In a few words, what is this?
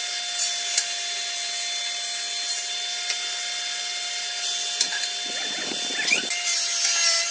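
power tool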